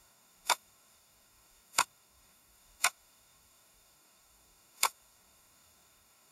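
Four sharp computer mouse clicks, unevenly spaced over about four seconds, against near silence.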